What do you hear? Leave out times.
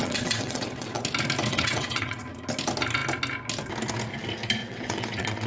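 Marbles rolling round a plywood spiral track: a continuous rolling rumble with dense clicking as they knock against the wooden rails and each other.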